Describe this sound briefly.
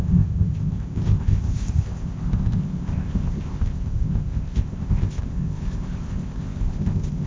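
Wind buffeting the microphone in a steady low rumble, with sea water sloshing against a small boat's hull.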